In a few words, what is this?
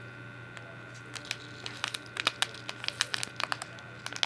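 slime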